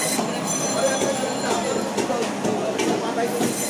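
Electric band saw (fish bone saw) running, its blade cutting through whole silver carp: a steady low motor hum under a constant high metallic whine.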